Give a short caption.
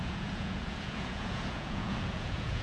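Ocean surf washing ashore in repeated swells of hiss, with wind buffeting the microphone in a low, steady rumble.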